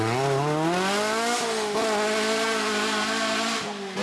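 Peugeot 206 rally car's engine accelerating hard: revs climb to a gear change about one and a half seconds in, then pull on at steady revs, with a brief lift and blip of the throttle near the end.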